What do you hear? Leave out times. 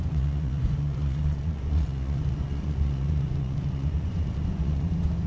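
Airliner takeoff heard from the cockpit: a loud, steady, deep rumble of engines at takeoff power and wheels on the runway, with a few single knocks.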